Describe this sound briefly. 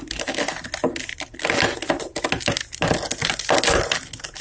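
Mirror cube being turned by hand: a quick, irregular run of plastic clicks and rattles as its layers are twisted.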